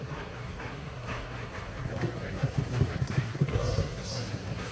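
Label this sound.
horse hooves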